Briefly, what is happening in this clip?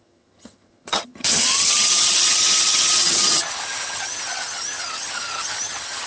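Handheld power tool running in bursts while working steel.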